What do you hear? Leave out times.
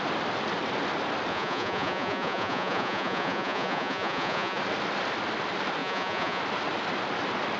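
Rain falling on a tin roof, heard from underneath: a loud, steady rush with no let-up.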